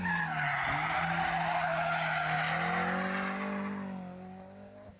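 BMW rally car drifting sideways through a hairpin: the engine is held at high revs, its note wavering with the throttle, under a loud tyre squeal that lasts about four seconds. The squeal then stops and the engine note falls away as the car drives off.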